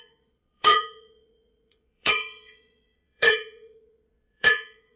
metal coffee cup clangs
me hitting a large metal coffee cup to create some loud clanging noises. this was recorded indoors at my desk.
steel, metallic, hit, impact, cup